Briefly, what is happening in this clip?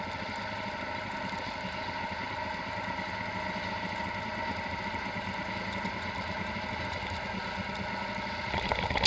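Motorcycle engine running at a steady cruising speed, heard from a camera mounted on the bike, with a haze of road and wind noise.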